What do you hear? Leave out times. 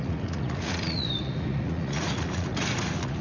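A bird chirping over and over, short falling chirps, against a steady low outdoor rumble, with a few brief swishes of noise.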